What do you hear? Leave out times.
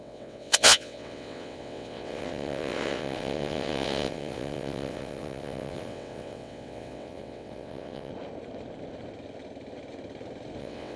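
Motorcycle engine running while riding over a rough, rocky dirt track.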